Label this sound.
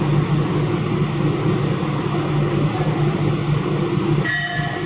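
industrial machine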